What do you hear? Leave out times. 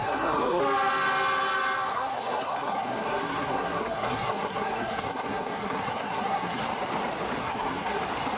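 Passenger train hauled by a CC 206 diesel-electric locomotive passing at speed.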